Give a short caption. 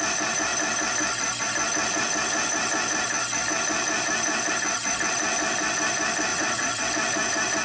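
Chinese mini lathe running at about 350 RPM, its HSS slitting saw cutting a cross slot in a brass bar: a steady, even machine whine and hum made of several tones, with a faint slow pulse.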